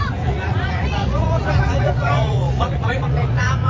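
Several people talking over one another in lively chatter, with a steady low drone underneath.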